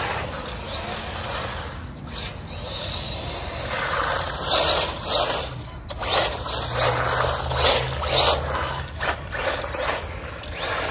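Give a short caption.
Haiboxing 2997A 1/12-scale brushless RC truck running on asphalt.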